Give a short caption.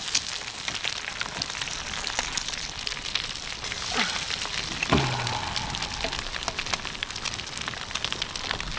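Food frying in a pan: a steady sizzling hiss with many small crackles and pops.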